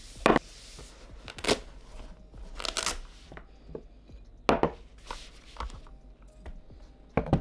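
Handling noise on a tabletop: about half a dozen sharp knocks as a drinking glass and camera gear are set down, with rustling of the foam camera wrap between them.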